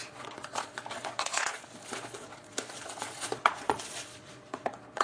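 Plastic shrink-wrap being torn and pulled off a sealed cardboard card box, crinkling and crackling irregularly, with a few sharper crackles.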